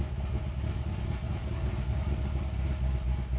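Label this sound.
car engine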